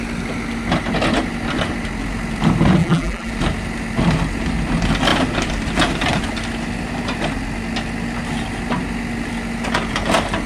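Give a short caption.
JCB 3DX backhoe loader's diesel engine running steadily while its backhoe bucket digs into a layered rock face, with repeated irregular cracks and clatter of breaking rock.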